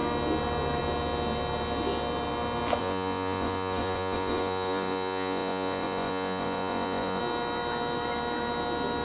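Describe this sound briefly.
Drive motors of a self-built GoTo mount on a 12-inch SkyWatcher Dobsonian telescope whining steadily as they slew the telescope, a set of steady high tones over a low hum.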